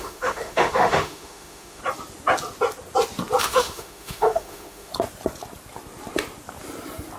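A dog close to the microphone, sniffing and breathing in short, irregular bursts as it noses at a person's hands. Two sharp clicks come a little after five seconds in.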